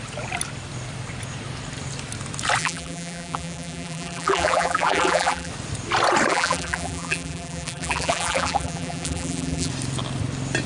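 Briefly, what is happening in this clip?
Water splashing and sloshing in several short bursts as a hooked suckermouth armoured catfish is pulled from a pond and handled.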